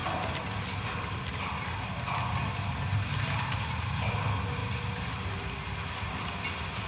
Snow on a wire construction fence
snow storm in Berlin during Radio Aporee Maps workshop. recorded with contact mics